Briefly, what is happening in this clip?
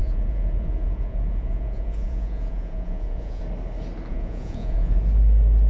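Scania P280 truck's biogas engine heard from inside the cab, pulling away and accelerating through the gears: a deep running note whose pitch climbs and falls with each shift.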